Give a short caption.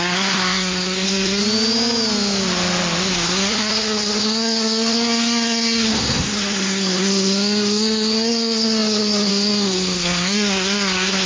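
Multirotor drone's electric motors and propellers buzzing steadily, heard from the camera on board.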